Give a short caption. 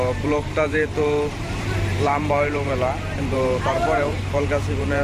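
People talking close by.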